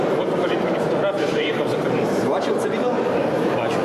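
Speech: a man talking, with no other sound standing out.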